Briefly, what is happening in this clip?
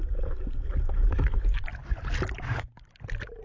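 Sea water splashing and sloshing around swimmers close to the microphone, over a constant low rumble of water and wind on the mic, with people's voices throughout.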